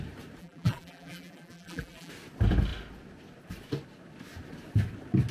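Wooden knocks and thumps from a storage-bench lid being lifted, moved and set down while things are stowed in the compartment beneath. There is a heavy thump about two and a half seconds in, then a quick run of knocks near the end.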